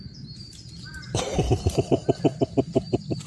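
A puppy's paws running quickly over dry leaf litter, a fast patter of about five steps a second starting about a second in. Faint bird chirps before it.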